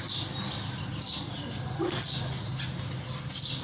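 A small bird chirping: short high chirps about once a second, over a faint steady low hum.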